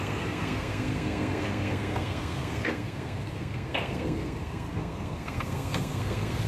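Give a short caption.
A motor vehicle's engine running steadily, with a few sharp knocks.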